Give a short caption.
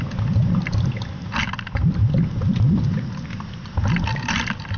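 Muffled underwater noise picked up by a GoPro HERO7 Black in its housing hanging on a fishing line: irregular low rumbling thumps with scattered clicks and hiss as water moves around the camera.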